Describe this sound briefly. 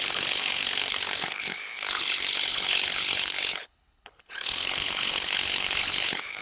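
Milwaukee cordless rotary hammer in hammer-only mode, chipping concrete with a chisel bit: rapid hammering with a high whine on top. It runs in four stretches with short stops between.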